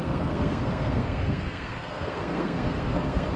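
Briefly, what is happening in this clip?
Sea surf washing and breaking against rock ledges, mixed with wind rumbling on the microphone.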